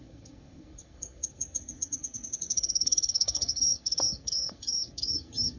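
A bird singing: a run of high thin notes that quickens into a fast trill, then slows into separate arched notes, about three a second.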